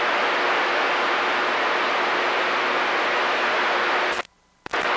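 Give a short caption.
CB radio receiver hissing with steady band static on an open channel.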